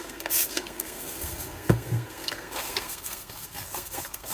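A paintbrush scratching and swishing thin white gesso across a paper collage page, in many small strokes. A short hiss comes near the start, and a single sharp knock just before two seconds in as a bottle is set down on the craft mat.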